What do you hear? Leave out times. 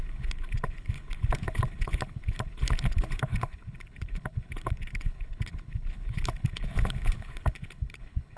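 Mountain bike rolling fast over loose rocky singletrack.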